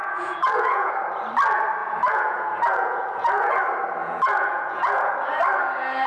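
Dog barking over and over, about ten loud barks at roughly two a second.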